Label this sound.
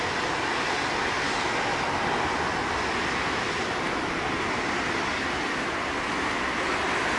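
jet engine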